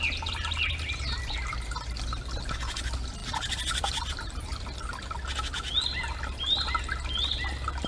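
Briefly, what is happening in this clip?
Several songbirds singing with short whistled phrases over a faintly trickling forest creek, ending in a run of four short rising notes, with a steady low hum underneath.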